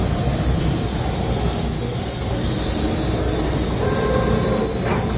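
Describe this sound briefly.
Steady hiss of machine-shop background noise around a robot-tended press brake, with no distinct machine event standing out.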